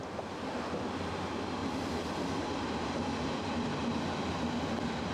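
Stahlwerk MIG 175 ST IGBT MIG welder laying a continuous weld on car-body sheet steel: a steady, unbroken arc noise.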